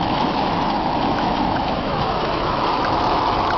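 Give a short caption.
Heavy rain pelting a car's roof and windshield, heard from inside the car, mixed with the car's engine and tyres on the flooded road.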